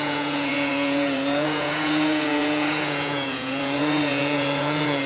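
Electric motor and propeller of a radio-controlled aerobatic plane hovering nose-up in a prop hang, giving a steady whine whose pitch wavers slightly as the throttle is worked.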